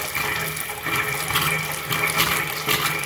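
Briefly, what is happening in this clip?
Bathroom sink faucet running a thin stream into the basin, the flow uneven and spurting, a sign of air still in the water lines after the main supply was turned back on.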